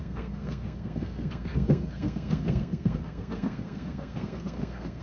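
Several dogs and puppies romping on a mattress and dog bed: irregular soft thumps and scuffles of paws and bodies on the bedding.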